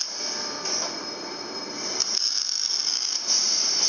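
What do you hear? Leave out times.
MIG welding on steel rods: a loud, crackling hiss from the welding arc, going in a series of short runs that start and stop abruptly.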